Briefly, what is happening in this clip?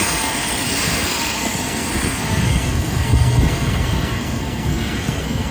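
Queensland Rail electric passenger train running along curving track, its wheels squealing against the rails over the rumble of the bogies.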